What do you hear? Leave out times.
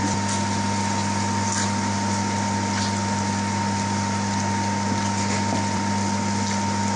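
A steady machine hum with an even hiss, and faint scrapes and taps from a wooden spatula stirring egg curry in a steel pan.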